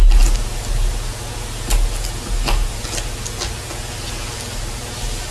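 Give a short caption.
Light knocks and clicks of a metal pick and hands working a silicone mould against a tabletop, with small bits being picked out.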